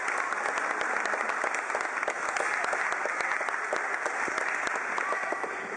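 Applause: many hands clapping together, dying away near the end.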